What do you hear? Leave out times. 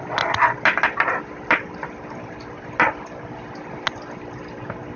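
Metal feeding tongs clicking and tapping on a wooden tabletop, with short scrapes as a dead feeder mouse is handled and moved across it. A steady low hum runs underneath.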